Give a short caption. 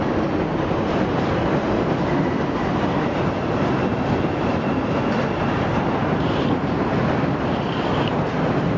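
Chicago 'L' elevated train running along its steel elevated track: a steady, loud noise of wheels on rail, with a faint high squeal now and then.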